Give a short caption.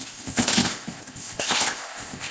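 Hands rummaging in a cardboard shipping box and lifting packed items out: a run of rustling and scraping with irregular knocks and clicks.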